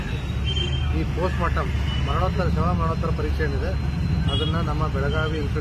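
A man speaking, giving a statement into a microphone, over a steady low rumble of background noise.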